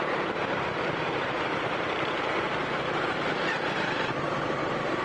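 Steady rush of wind over the microphone on a moving motorbike, with the engine running underneath.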